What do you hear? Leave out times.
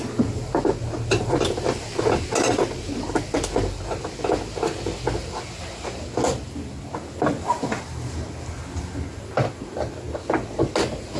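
Irregular light clicks and taps of hand tools on the bolts of a car's cowl panel as they are undone.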